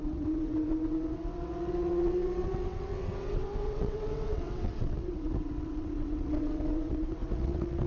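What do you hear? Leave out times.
Porsche sports car's engine heard from inside the cabin under hard acceleration in third gear: a steady engine note climbing slowly in pitch over road and wind rumble, with brief dips.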